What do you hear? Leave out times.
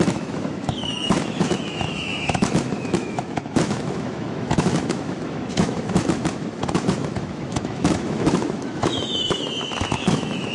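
Aerial firework shells bursting in quick succession, a dense run of bangs and crackles.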